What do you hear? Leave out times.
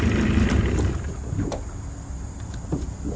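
Johnson 25 hp outboard motor idling.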